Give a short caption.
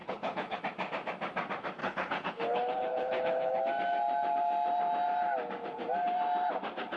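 Bulleid Pacific steam locomotive working hard, with rapid, even exhaust beats.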